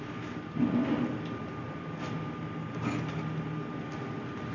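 Pork frying in oil in a steel kadai: a steady low sizzle under a thin steady high tone. A few knocks and scrapes, the loudest about a second in and more around two and three seconds, as axone paste is put into the pan.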